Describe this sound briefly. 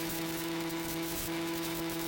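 Electric motor and propeller of a Mini Skywalker FPV plane in flight, a loud steady drone that holds one pitch, with airflow rushing past the microphone that swells and fades as the plane banks and levels.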